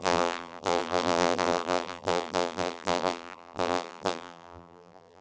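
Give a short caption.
Pistol shots from several shooters on a firing line.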